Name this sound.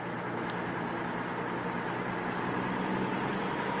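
truck engine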